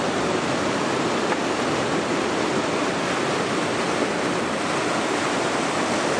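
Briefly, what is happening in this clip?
Whitewater river rapids at 1700 cfs.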